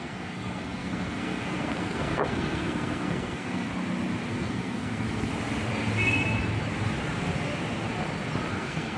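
Steady background traffic noise, with one sharp plastic click about two and a half seconds in as a wiring connector behind the motorcycle's speedometer is worked loose. A brief faint high squeak follows about two thirds of the way through.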